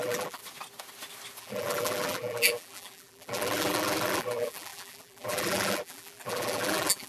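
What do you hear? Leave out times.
Domestic sewing machine stitching a seam through layers of fabric and foam interfacing.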